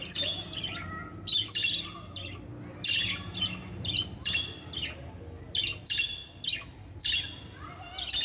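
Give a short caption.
Budgerigars chirping, a quick string of short, high chirps.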